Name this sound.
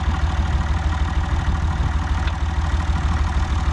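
tractor engine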